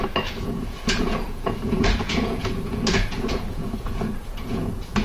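Irregular clicks and knocks, a few a second, as a sewer inspection camera's push cable is fed in by hand, over a faint steady hum.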